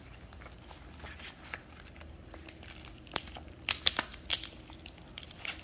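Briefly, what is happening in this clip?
Shell of a roe-filled female swimming crab being pried apart by gloved hands.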